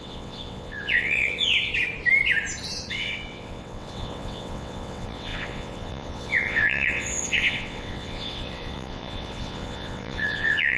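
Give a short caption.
European robin singing.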